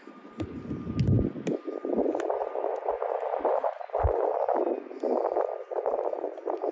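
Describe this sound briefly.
Soccer balls being kicked on artificial turf during a passing and dribbling drill.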